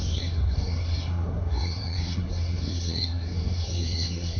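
Small birds chirping outdoors: short high call notes repeated in quick succession, over a faint low steady hum.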